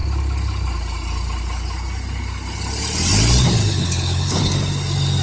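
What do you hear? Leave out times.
5.9 Cummins inline-six turbo diesel in a Ford F-250 running.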